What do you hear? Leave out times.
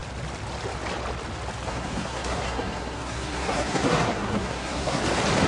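Ocean surf.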